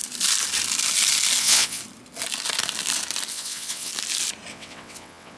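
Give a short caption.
Clear plastic wrap being pulled off a slice of cake, crinkling in two long stretches.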